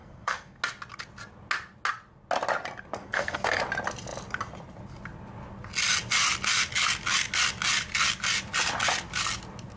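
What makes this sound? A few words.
toy knife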